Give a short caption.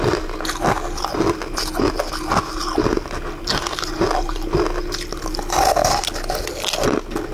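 Close-miked biting and crunching of a hard, crystalline pink sweet: a dense run of sharp crunches with chewing in between.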